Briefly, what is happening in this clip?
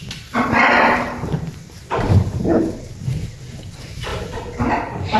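A series of short, bark-like calls from pet parrots.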